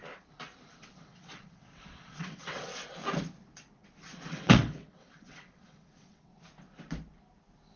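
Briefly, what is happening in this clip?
Hands working a replacement tyre onto a bicycle wheel rim: scattered clicks, knocks and rubber rubbing.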